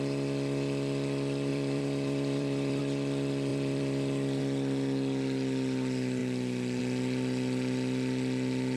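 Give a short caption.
Portable fire pump's engine running flat out, driving water through the hoses to two jets.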